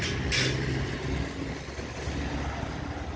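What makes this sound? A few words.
engine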